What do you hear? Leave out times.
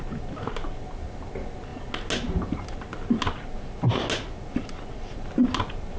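Suction on a thin tube working the diaphragm of a prototype honeycomb frame.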